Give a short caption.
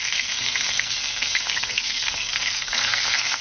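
Pieces of raw jackfruit frying in hot mustard oil in a kadhai: a steady sizzle with fine crackling as more pieces are dropped into the oil.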